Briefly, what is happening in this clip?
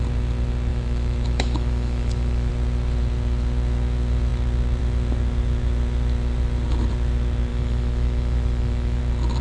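A few sparse computer-keyboard keystrokes clicking over a steady low hum.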